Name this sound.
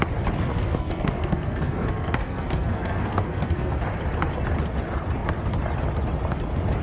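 steam whistle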